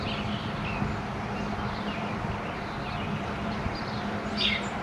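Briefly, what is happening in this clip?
Outdoor ambience: small birds chirping here and there at a distance over a steady low hum.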